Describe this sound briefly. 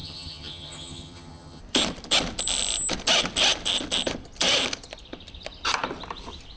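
Hand tools working a mounting bolt down through a plastic kayak hull into a plastic lock nut held by a wedged screwdriver.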